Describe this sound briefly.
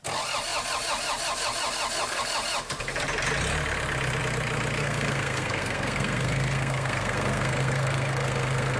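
ISEKI 5470 tractor's diesel engine being started.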